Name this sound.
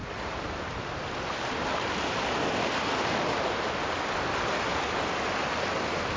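surf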